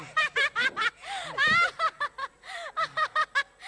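A person laughing in a quick string of short, high-pitched bursts.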